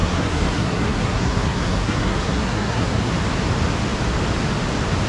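Steady outdoor rushing noise with a low rumble underneath, even throughout with no distinct events.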